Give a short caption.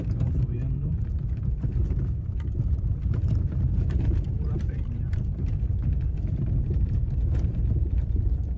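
Car driving slowly over a rough, rocky dirt road, heard from inside the cabin: a steady low rumble from the tyres and engine, with frequent knocks and rattles as stones hit the tyres and the body shakes.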